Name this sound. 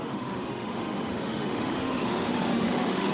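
electric locomotive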